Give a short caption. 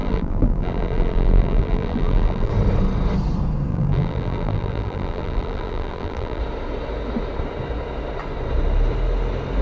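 Steady low rumble of a car's engine and tyres, heard from inside the cabin as the car slows into queued traffic.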